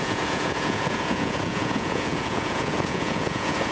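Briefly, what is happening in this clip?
Mercury 60 hp outboard motor running steadily while the boat is underway, with wind and water noise.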